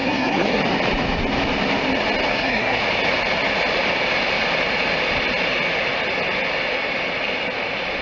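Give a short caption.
Freight train of tank wagons rolling past close by on the rails, behind an EWS Class 66 diesel locomotive that is just passing as the sound begins.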